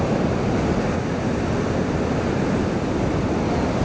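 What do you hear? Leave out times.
Ocean surf washing steadily, an even rush with no breaks.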